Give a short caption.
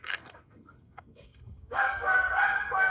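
Dog giving short, high-pitched calls.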